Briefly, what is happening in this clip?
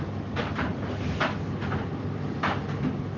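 Indesit IDC8T3 condenser tumble dryer running mid-cycle: a steady motor and fan hum, with irregular clicks and knocks as the load tumbles in the turning drum.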